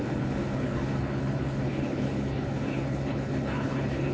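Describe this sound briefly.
Steady engine and road noise inside a moving car's cabin, a constant low hum while cruising.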